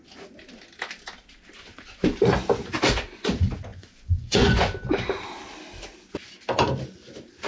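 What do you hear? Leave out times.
Hand work on an old hydraulic bottle jack: irregular knocks, clinks and scrapes of metal parts.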